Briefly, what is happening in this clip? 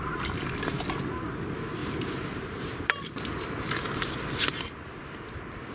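Clinks and light knocks of a stainless steel bowl and cooking pot as cut vegetables (onion, carrot, potato) are tipped into a pot hanging over a campfire, with scattered sharp clicks.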